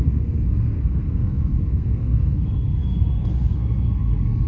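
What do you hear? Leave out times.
Steady low rumble inside the cabin of a petrol Maruti Brezza on the move: road and engine noise while driving.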